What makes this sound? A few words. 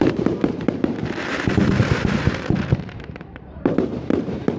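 fireworks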